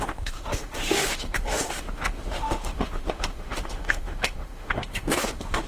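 Close-miked eating sounds from someone working through sauce-glazed ribs: wet chewing, short smacks and clicks. There is a longer noisy stretch about half a second in and another near the end.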